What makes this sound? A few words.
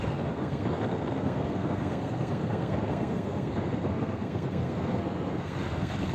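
wind noise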